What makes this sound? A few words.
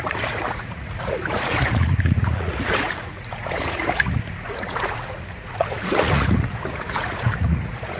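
footsteps in water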